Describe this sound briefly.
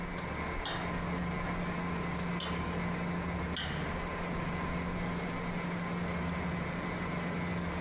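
Steady mechanical hum of barn circulation fans, with a few sharp knocks and clinks scattered through.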